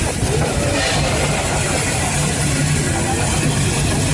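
Narrow-gauge steam locomotive 99 331 running slowly along street track, a steady low rumble with a brief hiss about a second in.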